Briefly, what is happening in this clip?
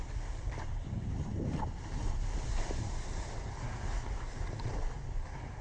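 Wind buffeting the microphone while skiing down granular spring corn snow.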